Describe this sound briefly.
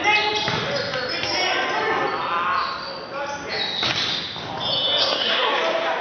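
Volleyball rally in a gymnasium: players shouting and calling to each other over repeated sharp smacks of the ball on hands and floor, with short high squeaks of shoes on the hardwood, all echoing in the hall.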